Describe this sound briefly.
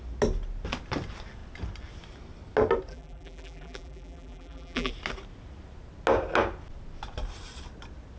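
Several sharp clinks and knocks of chopsticks and tableware against a small aluminium ramyeon pot and glass. Later come two short, loud bursts of ramyeon noodles being slurped.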